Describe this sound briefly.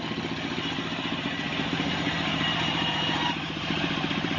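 Portable sawmill running steadily, its engine giving a constant hum while dry salam (Indonesian bay leaf) wood planks are sawn.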